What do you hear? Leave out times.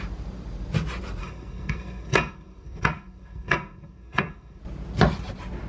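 Chef's knife cutting and dicing plums on a wooden cutting board: a run of sharp, irregular knocks as the blade strikes the board.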